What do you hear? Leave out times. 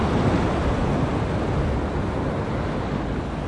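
Ocean surf washing through the shallows, with wind buffeting the microphone.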